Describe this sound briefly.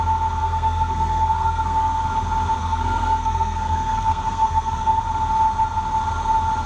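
Cessna 150J's four-cylinder Continental O-200 engine and propeller droning steadily, heard inside the cabin in flight, with a steady high whine over a deep rumble.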